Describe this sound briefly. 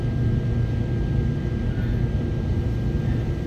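Seoul Subway Line 4 train heard from inside the car while running.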